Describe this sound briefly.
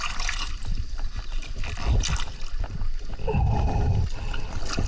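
Water sloshing and gurgling close to the microphone, over a steady low rumble, with several louder irregular bursts.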